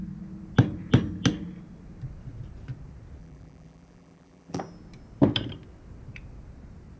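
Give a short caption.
Small ball-peen hammer tapping a 1/16-inch pin punch to drive out the float bowl pin of a Harley-Davidson Sportster CV carburetor: seven sharp metallic taps in quick succession.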